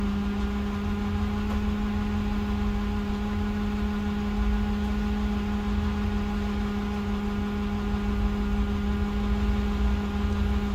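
Akai CS-703D cassette deck rewinding a tape: a steady, even hum from the transport motor and spinning reels.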